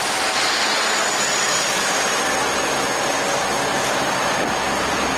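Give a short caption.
Train passing close by: a loud, steady rush of wheels on rail with faint thin squealing tones.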